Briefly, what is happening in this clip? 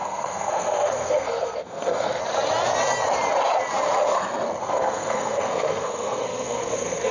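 Plastic toy fire ladder truck being handled and pushed on a hard surface. There is a string of sharp plastic clicks and knocks.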